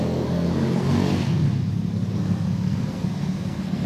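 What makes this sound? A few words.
vehicle engine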